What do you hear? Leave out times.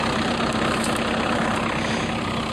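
An off-road 4x4's engine running steadily.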